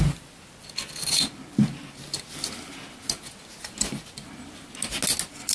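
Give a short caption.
Small metallic clicks and clinks of a steel miquelet flintlock's parts being handled and worked with a screwdriver: about half a dozen sharp clicks.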